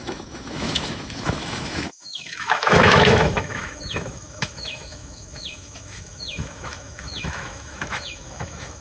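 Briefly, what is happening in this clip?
Footsteps and rustling of a person moving through mud and brush at a pond's edge, with several sharp knocks or splashes.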